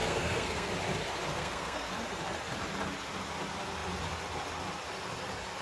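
Tri-ang R250 model diesel locomotive running on its track, its motor whirring steadily while the wheels of the locomotive and three coaches roll over the rails. It is loudest at the start as the coaches pass close by, and a little quieter as the train moves away.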